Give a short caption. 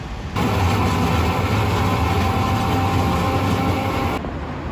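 Street ambience.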